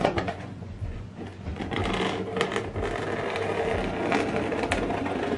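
A knife cutting through packing tape and cardboard on a shipping box: a continuous rough scraping from about one and a half seconds in, ending with a knock near the end as the box is handled.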